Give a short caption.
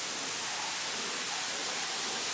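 High-pressure water jet from a spray gun on a long lance wand hitting the side panels of a semi-trailer.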